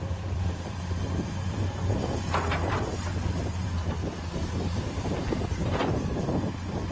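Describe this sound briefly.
Komatsu PC210 hydraulic excavator's diesel engine running steadily under load as the bucket digs into a soil pile.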